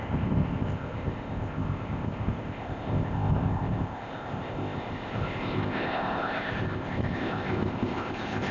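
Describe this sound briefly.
Airbus A320 jet airliner on landing approach: a steady rushing jet-engine noise with high whining tones.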